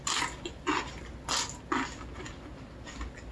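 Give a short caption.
Close chewing and crunching of fresh napa cabbage kimchi (geotjeori): irregular crisp crunches in bursts.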